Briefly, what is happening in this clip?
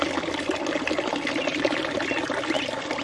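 Water pouring steadily into a shallow plastic-lined pool, with ducklings splashing in it and a few short, high peeps.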